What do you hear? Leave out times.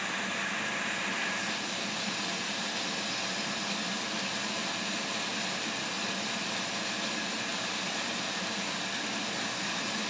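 Sawmill saw running through a big squared log lengthwise, a steady machine whine over a dense wash of cutting noise.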